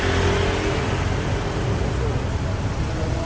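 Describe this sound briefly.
Road traffic: a steady low rumble of passing vehicles.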